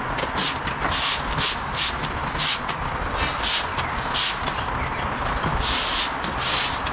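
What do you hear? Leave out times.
A stiff-bristled broom sweeping dirt and leaf litter across concrete.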